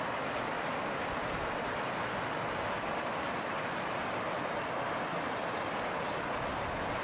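The Virgin River rushing through a small rock chute and around boulders: a steady whitewater rush.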